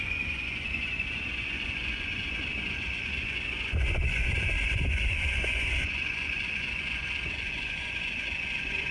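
N scale locomotive's DCC sound decoder playing a diesel prime-mover sound through its tiny speaker: a steady engine run, thin and concentrated in the upper midrange. A few short knocks come about halfway through.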